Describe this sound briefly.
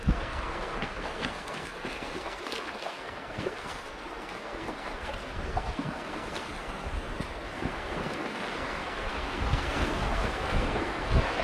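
Rushing river water around a packraft on a fast riffle, with occasional paddle splashes and wind buffeting the microphone.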